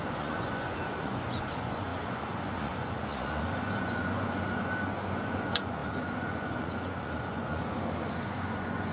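Steady outdoor background noise with a low engine-like hum that grows a little stronger about three seconds in, and one sharp click about five and a half seconds in.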